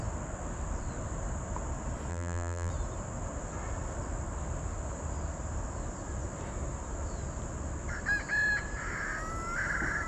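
A rooster crows once, about eight seconds in: a single call of about two and a half seconds that rises and then holds. A steady high insect buzz runs underneath.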